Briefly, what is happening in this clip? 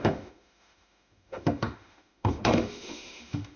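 Hollow moulded plastic parts of a Little Tikes giraffe scooter knocking and scraping against each other and the tabletop as they are fitted together, a wheel pushed onto its axle arm and the seat set onto the frame. The thunks come irregularly, in clusters, with short pauses between.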